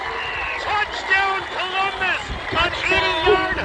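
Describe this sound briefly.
Crowd of spectators cheering and shouting, many voices overlapping, as a long touchdown run unfolds.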